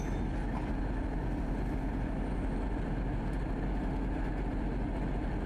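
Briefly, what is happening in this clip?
TEP70 diesel locomotive's V16 engine running loudly as the locomotive creeps along at low speed.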